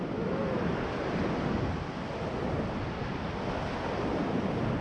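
Whitewater rapids rushing steadily around an inflatable raft, churning river water heard close up.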